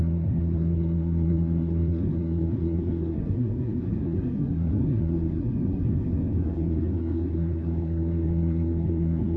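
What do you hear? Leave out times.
Jet airliner cabin noise in the climb after takeoff: a loud, steady rumble and hum of engines and airflow.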